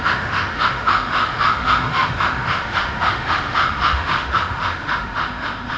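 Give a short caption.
Model GWR King class steam locomotive, No. 6006 King George I, running with its carriages.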